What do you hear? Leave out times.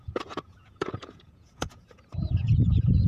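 Digging in dry, clumpy soil.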